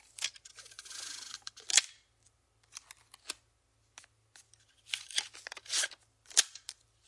Sound effects > Objects / House appliances
Pulling tape
Pulling and tearing off pieces of tape